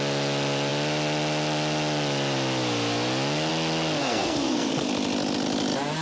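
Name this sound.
chainsaw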